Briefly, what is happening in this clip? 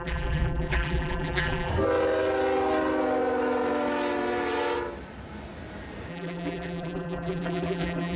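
Diesel freight locomotives approaching with engines running.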